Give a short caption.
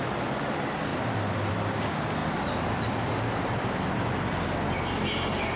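Steady road traffic noise.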